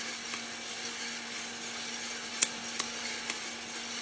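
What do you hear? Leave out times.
Hottop coffee roaster running with a steady motor and fan hum.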